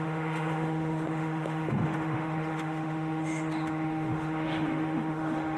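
A motor droning at a steady, unchanging pitch, with a few faint clicks about one and a half seconds in.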